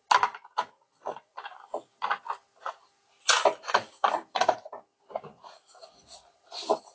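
Plastic case of a steel tape measure being closed by hand, the lid pressed and snapped onto the base over the reel: a run of irregular plastic clicks and knocks, about one or two a second.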